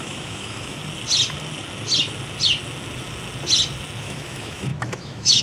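Sparrow chirping: about six short, high, downward-sliding chirps, a second or so apart, over a steady low background hum.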